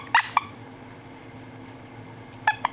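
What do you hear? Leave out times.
Squeaker inside a plush teddy bear toy being squeezed over and over.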